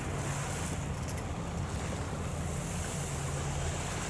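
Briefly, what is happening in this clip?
Wightlink car ferry Saint Clare passing close by under way, its engines giving a steady low hum, with wind buffeting the microphone and water washing.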